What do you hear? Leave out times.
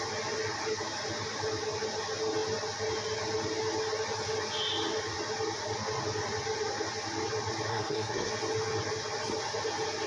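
A steady mechanical hum with a constant mid-pitched tone and a hiss, running evenly without change.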